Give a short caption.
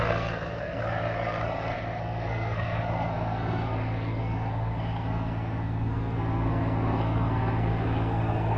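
GippsAero GA8 TC-320 Airvan's turbocharged Lycoming six-cylinder engine and propeller at full take-off power.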